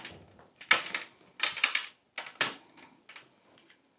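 Handling noises at a desk as cables and recording gear are moved and plugged in: a quick series of sharp clicks and knocks with rustling, busiest in the first three seconds and fainter near the end.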